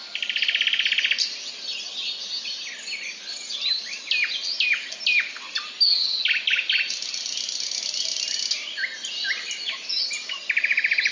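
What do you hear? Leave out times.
Many small birds chirping.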